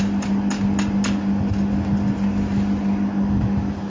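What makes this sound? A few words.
weeding tool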